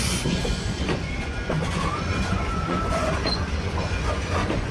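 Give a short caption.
Vintage steel passenger coaches rolling slowly past, their wheels clicking irregularly over rail joints over a steady low rumble.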